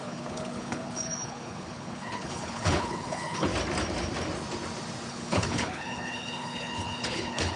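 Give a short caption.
Heil DuraPack 5000 rear-loader garbage truck on a Freightliner M2 106 running with its hydraulics working: a steady hum under gliding hydraulic whines as the tipper and packer cycle.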